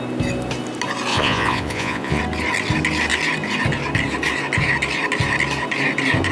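Metal spoon stirring a creamy mixture in a ceramic bowl, scraping and clinking against the sides with each stroke, about two strokes a second, starting about a second in.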